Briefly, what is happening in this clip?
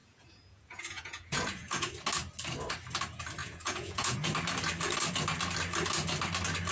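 Industrial walking-foot sewing machine stitching a leather strap: rapid needle-and-feed clatter over a steady motor hum. Two runs of stitching.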